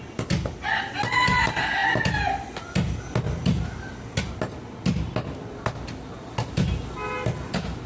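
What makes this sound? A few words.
meat cleaver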